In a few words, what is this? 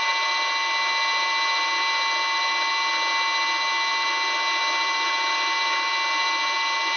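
lathe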